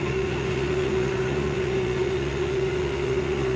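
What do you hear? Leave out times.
A tourist land train's engine running with a steady hum.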